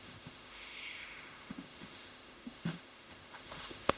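A snow Bengal kitten gives one thin, high-pitched meow about a second in, falling in pitch at its end. A few light knocks follow in the second half.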